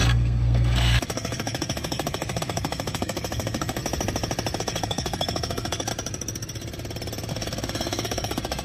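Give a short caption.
Pneumatic jackhammer running off an air compressor, breaking up asphalt.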